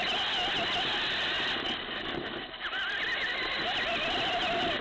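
Traxxas Slash RC truck driving on a dirt track, heard from a camera mounted on the truck: a whine that rises and falls with the throttle over loud wind and rumble on the microphone.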